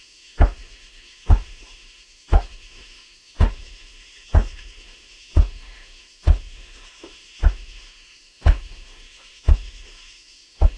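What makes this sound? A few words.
wood chopping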